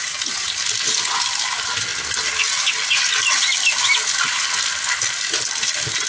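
Wooden spatula stirring and scraping fried rice in a steel kadai over a wood fire, with a steady faint sizzling hiss and scattered small clicks.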